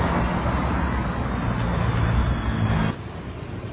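Street traffic noise: a motor vehicle running close by with a low rumble, cutting off abruptly about three seconds in to a quieter background.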